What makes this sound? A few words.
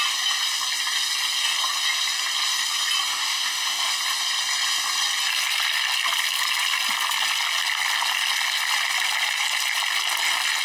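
frying fish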